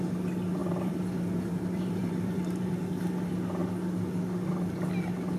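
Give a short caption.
Newborn Ragdoll kittens nursing on their mother: small wet suckling clicks and a few faint high squeaks over a steady low hum.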